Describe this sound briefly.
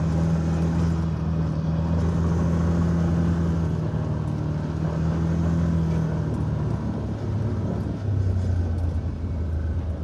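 Can-Am Maverick Sport 1000R side-by-side's V-twin engine running at a steady drone as the vehicle is driven along a dirt trail, heard from inside the open cab with rough ride and wind noise.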